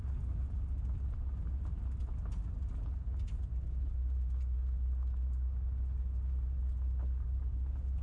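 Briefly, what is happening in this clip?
1973 Datsun 240Z's straight-six engine running under way as a steady low drone, heard from inside the cabin, with tyre noise from the gravel road and a few faint ticks of stones.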